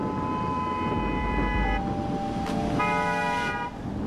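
Vehicle horns honking in traffic: a long steady blast, a lower-pitched one overlapping its end, then a shorter blast about three seconds in. Under the horns is the constant rumble of wind and engine noise on a moving motorcycle.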